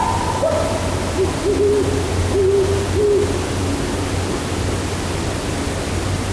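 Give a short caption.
Long howl-like animal calls at night, three of them, each sliding up, holding.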